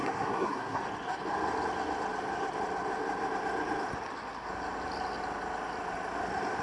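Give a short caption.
Go-kart engine heard onboard, running hard with its pitch rising and falling as it speeds up and slows, dropping noticeably a few times for corners.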